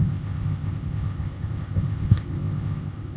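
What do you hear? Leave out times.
Ride-on miniature railroad locomotive running along its track.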